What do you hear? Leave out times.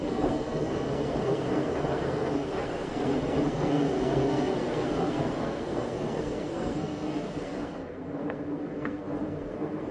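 Mountain bike riding over a dirt trail.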